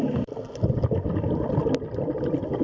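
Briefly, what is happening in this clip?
Water bubbling and gurgling, heard as underwater ambience.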